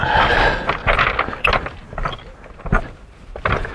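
Footsteps on loose scree: boots crunching and stones clinking and shifting underfoot, with a few separate sharp knocks of rock on rock.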